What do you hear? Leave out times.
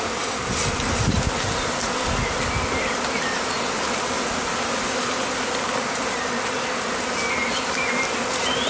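A honeybee swarm clustered on a tree branch, buzzing in a steady hum of many bees.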